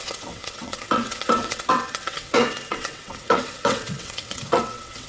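A wooden spoon stirs and scrapes around a stainless steel pot of hot oil with mustard seeds, chili, garlic and ginger, which sizzle on just off the heat. The spoon knocks against the pot about twice a second, and the pot rings briefly after some of the knocks.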